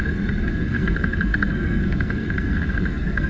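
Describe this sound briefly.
Boeing 767-300ER cabin noise in flight: the steady rush of airflow and jet engines.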